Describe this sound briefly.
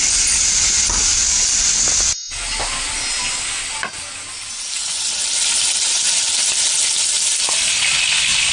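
Butter sizzling as it melts in a steel wok.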